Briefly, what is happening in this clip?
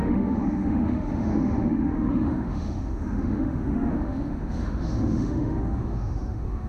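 Outdoor ambience: a steady low rumble, with small high bird chirps scattered throughout.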